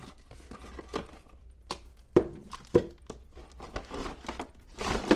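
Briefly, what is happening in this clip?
Hard plastic toy pieces clicking and knocking against each other and the cardboard box as they are taken out.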